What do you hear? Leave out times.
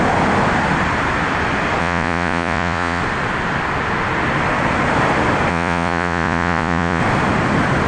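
Twin-jet narrow-body airliner landing in a gale: a steady rush of jet engine noise and strong wind.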